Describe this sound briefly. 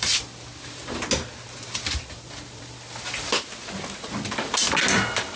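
Laundry being handled: clothes pulled out of a top-loading washer and dropped into a plastic basket, with scattered light knocks and cloth rustling.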